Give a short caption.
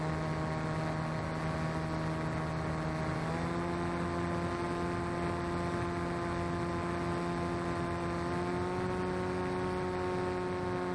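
RC flying wing's motor and propeller heard from the onboard camera.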